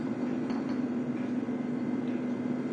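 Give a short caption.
Steady low hum of kitchen room tone, with a few faint light ticks.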